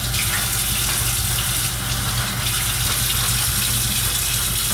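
Water running steadily from a tap, then cut off suddenly near the end.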